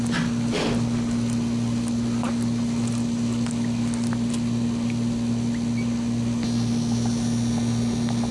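Steady low electrical hum, with one sharp knock about half a second in and a fainter tick a little later.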